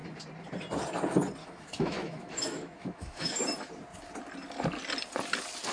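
Irregular metallic clicking and clattering of hand tools and sockets being handled and sorted through.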